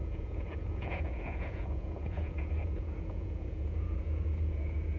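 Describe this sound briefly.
Steady low rumble of a car heard from inside its cabin.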